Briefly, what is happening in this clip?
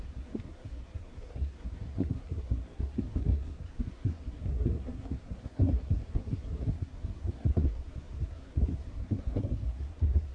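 Muffled underwater sound picked up by a GoPro in its waterproof housing: irregular low thumps and rumble of water moving around the trap, with a few faint clicks.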